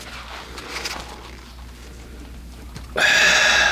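A person breathing softly, then a loud, sharp breath out about three seconds in that lasts about a second, as he pulls a resistance band overhead into a stretch.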